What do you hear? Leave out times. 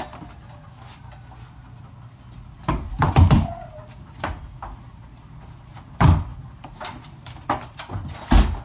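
Front door being worked: scattered clicks and rattles of the handle and latch.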